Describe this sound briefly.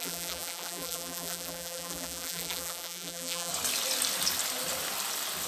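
Thekua dough cakes deep-frying in hot refined oil in a kadai.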